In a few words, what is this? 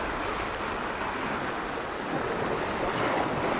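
ocean waves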